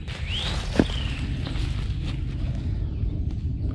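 Rustling of dead leaves and feathers as a shot wild turkey is handled on the forest floor. About half a second in, a faint bird call sounds, a high slurred whistle rising and then falling, and a single sharp click comes about a second in.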